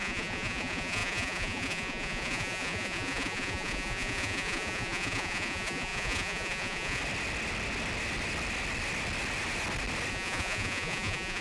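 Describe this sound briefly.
Steady, loud wind roar on a racing vintage motorcycle's onboard camera at speed, with the bike's engine faintly heard underneath, its note rising and falling a little.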